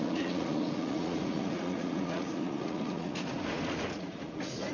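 Old Lisbon number 28 tram car running fast, heard from inside: a steady rumble of wheels on the rails with the car body rattling and creaking, and a few sharp clacks in the second half.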